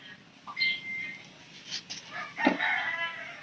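Animal calls, most likely a bird: a short, steady high note about half a second in, then a louder, longer call with several tones around two and a half seconds in.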